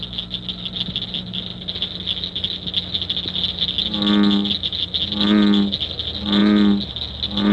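Frogs calling: a steady, high, pulsing trill chorus, joined from about four seconds in by a deeper croak repeated five times, about once a second.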